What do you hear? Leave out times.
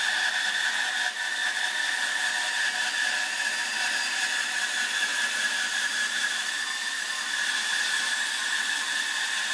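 Homemade bandsaw cutting through wooden blocks, with a steady high whine during each cut.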